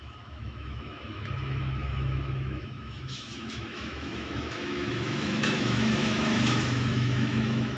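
A low rumble that swells about one and a half seconds in, eases, and swells again for the second half, with a hiss over it and a couple of sharp clicks.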